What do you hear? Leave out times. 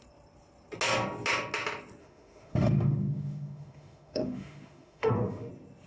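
Metal knocks and clanks on a Brinkmann concrete mixer's steel drum and lever mechanism. There are two bursts of clatter.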